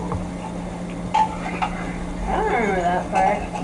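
A man eating spaghetti: a fork clinks once against a ceramic plate about a second in, and a short, muffled mumble through a full mouth follows near the end.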